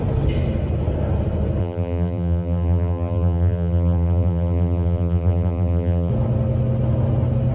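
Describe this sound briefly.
Volvo B9TL bus's six-cylinder diesel engine and Voith automatic gearbox heard from inside the saloon, droning steadily as the bus drives along, the pitch slowly rising and falling with speed.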